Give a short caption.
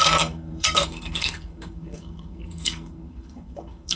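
Close-up eating of steamed shellfish: chewing, with many sharp, irregular clicks of metal chopsticks against shells and the dishes.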